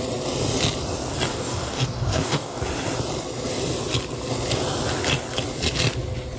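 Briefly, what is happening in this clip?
Vacuum cleaner running with its hose sucking up dry red lentils and coins from a plastic tub: a steady motor hum with a constant rattle and sharp clicking of lentils and coins striking the nozzle, hose and tub.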